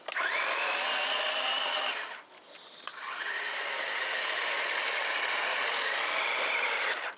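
Electric drive motors and gearboxes of a 1/24-scale Heng Long RC tank whining as it drives at boost speed, their feeds slowed by series diodes. Two runs: a short one of about two seconds that opens with a rising whine, then after a brief pause a longer run of about four seconds that cuts off near the end.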